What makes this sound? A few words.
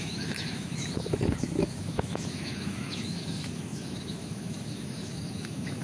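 outdoor ambience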